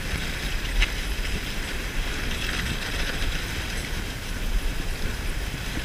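Dog sled runners sliding over a packed snow trail while the team pulls, a faint steady scraping noise over a low rumble, with a light click about a second in.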